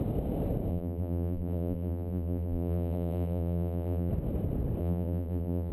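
Wind rushing over the camera microphone of a paraglider in flight: a steady, low, buffeting airflow noise.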